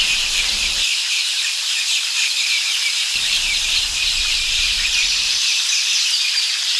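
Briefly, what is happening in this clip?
Forest ambience: many small bird chirps over a steady high insect drone.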